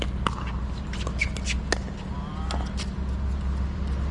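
Pickleball paddles hitting a plastic ball: sharp pops at irregular intervals, a fraction of a second to about a second apart, over a steady low hum. A brief squeak comes about halfway through.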